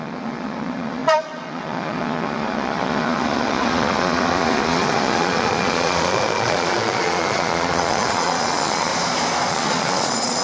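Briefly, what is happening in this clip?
A train passing at length.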